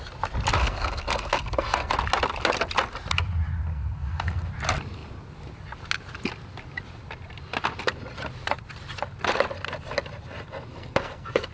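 Plastic loader bucket of a Bruder JCB toy backhoe scraping and scooping loose soil, with soil spilling into a plastic toy dump truck bed and many small plastic clicks and scratches. A low rumble comes and goes near the start and about three and a half seconds in.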